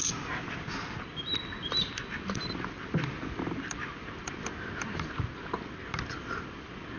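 Scattered sharp clicks and snaps in forest quiet, with a few short high chirps from a small bird about one and a half to two and a half seconds in.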